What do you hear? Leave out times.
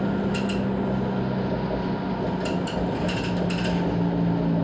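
Mercedes-Benz Citaro G C2 articulated city bus running: a steady engine drone that steps up and down in pitch several times, with scattered sharp rattles and knocks.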